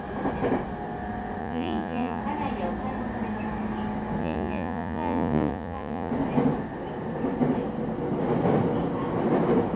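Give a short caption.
Interior running sound of a JR East E217 series EMU motor car, its Mitsubishi IGBT inverter and traction motors whining over the rolling noise and clicks of wheels on rail joints.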